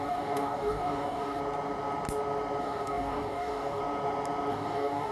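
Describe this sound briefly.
Steady hum of a small fan-driven machine on a repair bench, holding several fixed tones, with a few faint clicks and taps.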